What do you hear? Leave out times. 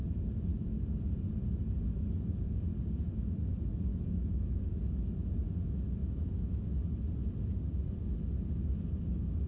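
Steady low rumble inside a jet airliner's cabin in flight: engine and airflow noise heard through the fuselage from a window seat.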